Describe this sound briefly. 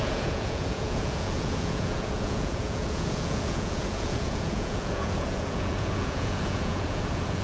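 Yamaha motorcycle riding at a steady pace.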